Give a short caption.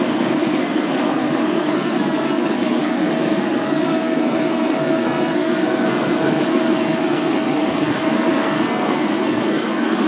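OKK MHA 600 copy milling machine running, a steady mechanical hum with a constant high-pitched whine over it.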